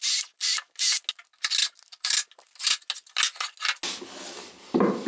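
Wooden parts handled on a workbench: about a dozen short, irregular scrapes of wood rubbing on wood, then a longer, lower sliding scrape as the plywood board is turned over on the bench.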